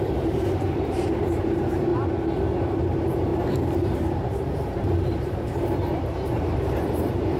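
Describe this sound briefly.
RER A commuter train running, heard from inside the carriage: a continuous rumble of the moving train with a steady low hum.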